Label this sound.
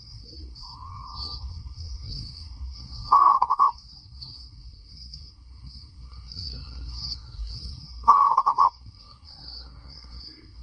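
zebra dove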